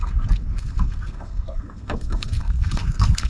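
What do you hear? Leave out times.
Wind buffeting the microphone and choppy water slapping against the hull of a fishing boat.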